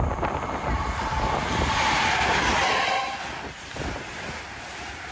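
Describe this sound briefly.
SJ X2000 electric express train passing along the platform.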